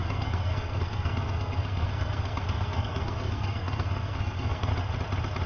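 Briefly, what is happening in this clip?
Motorcycle engine running steadily.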